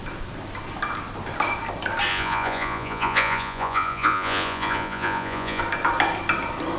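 A utensil stirring liquid in a small glass, with light, irregular clinks and taps against the glass. Silver chloride is being stirred into a Gold Max solution to dissolve it.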